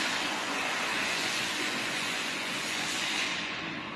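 A loud, steady hiss that fades away in the last second.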